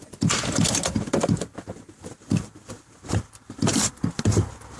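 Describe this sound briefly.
A car being cranked on its starter without catching. Between the cranks the accelerator pedal is pumped over and over, making a quick string of clicks and thumps.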